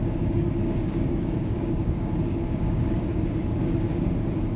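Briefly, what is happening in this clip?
Semi truck's diesel engine running steadily at highway cruising speed, heard from inside the cab as a constant low drone mixed with road and tyre noise.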